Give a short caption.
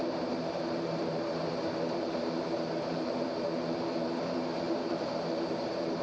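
ATR 42 twin turboprop engines and propellers running with a steady, even hum, heard from inside the cockpit as the aircraft rolls along the runway.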